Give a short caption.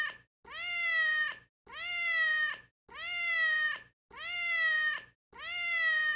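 A cat meowing over and over. First come four loud, rough cries that fall in pitch.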